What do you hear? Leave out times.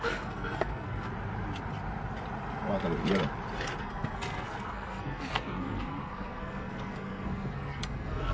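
Steady hum and hiss inside a car's cabin, with a few brief low voices and scattered small clicks.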